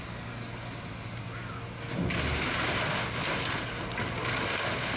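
Demolition excavator at work: its engine running steadily, then from about two seconds in a run of clattering and crashing as concrete debris is broken and dropped.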